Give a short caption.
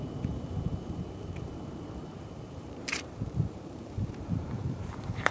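Wind rumbling on the microphone, with a few sharp clicks of a Nikon D300S DSLR's shutter firing.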